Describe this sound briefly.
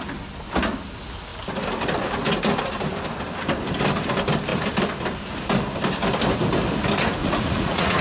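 Heavy diesel construction machine running with a steady low drone, over frequent sharp metallic clanks and knocks.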